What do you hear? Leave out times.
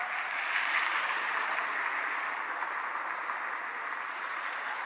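Outdoor city ambience.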